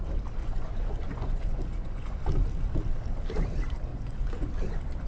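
Wind rumbling on the microphone and water lapping against a small boat's hull, with a few short knocks about halfway through.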